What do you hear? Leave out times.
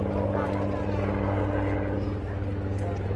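A steady, low machine hum with a constant pitch, with faint voices chattering in the background.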